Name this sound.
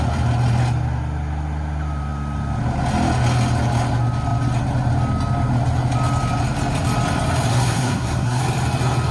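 road roller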